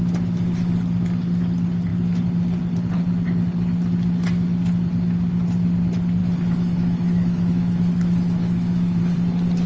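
A steady low machine hum, with faint scattered clicks and crunches of two dogs eating dry kibble from a metal tray.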